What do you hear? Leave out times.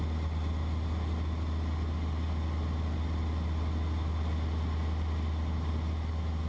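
Engine and propeller noise of a light single-engine plane heard inside the cockpit: a loud, steady drone with a deep hum.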